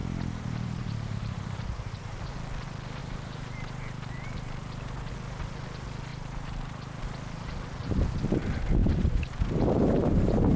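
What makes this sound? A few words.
wind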